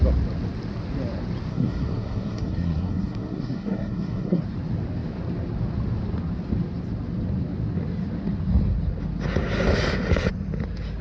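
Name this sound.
boat engine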